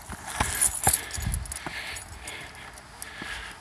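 Footsteps on the steel-grate walkway of a footbridge: a string of sharp, irregularly spaced metallic knocks as a hiker steps onto and along the grating.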